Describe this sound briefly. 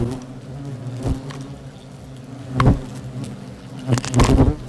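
A swarm of European hornets buzzing round a nest in a birdhouse: a steady low wingbeat drone, with about five loud swells as single hornets fly close past the microphone. The hornets are agitated, flocking in to a nest that has just been attacked.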